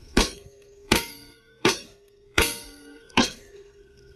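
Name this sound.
revolver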